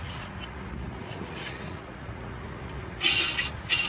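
Steady low rumble with a faint steady hum, like a vehicle engine running nearby. A short run of light metallic clicks comes about three seconds in, as lock nuts are worked down the threaded rod of a rear helper-spring assembly.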